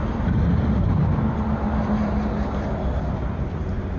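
Low rumble of road traffic. A vehicle's engine hum swells about half a second in and then fades.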